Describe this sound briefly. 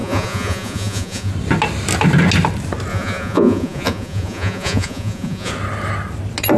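Scattered metallic clinks and knocks of a wrench and the old brake proportioning valve being worked loose and lifted off its mounting bracket.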